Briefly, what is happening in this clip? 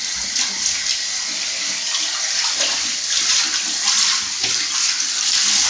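Water from a handheld shower spraying steadily onto a wet dog and the shower tray.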